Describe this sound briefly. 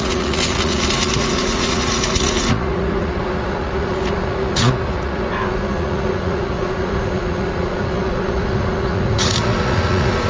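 Corded angle grinder spinning down after being switched off.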